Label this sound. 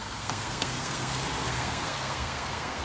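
traffic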